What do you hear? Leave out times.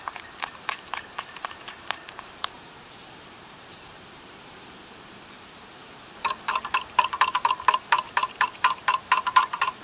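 A fork stirring instant mashed potatoes in a cup, giving soft, scattered clicks.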